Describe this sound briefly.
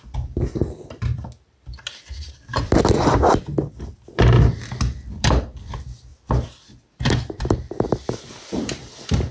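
Irregular knocks, clunks and scrapes of plastic and metal parts as a Partner 410 chainsaw is taken apart by hand to reach its carburettor.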